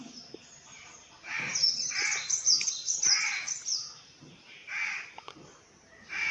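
A crow cawing repeatedly, a short harsh call about once a second starting about one and a half seconds in, with small birds chirping high over the first few calls.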